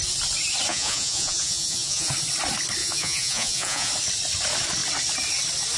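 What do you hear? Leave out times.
Small hard round forest fruits knocking and clattering as they are picked up by the handful and dropped into a woven basket, with light rustling of dry leaves underfoot. The knocks come in scattered clusters.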